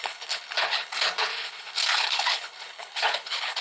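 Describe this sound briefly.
Plastic wrap crinkling and tearing in irregular bursts as a pack of Brussels sprouts is unwrapped.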